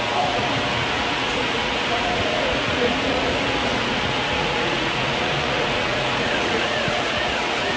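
Electric hair clipper running steadily while cutting long hair, heard as an even buzz and hiss.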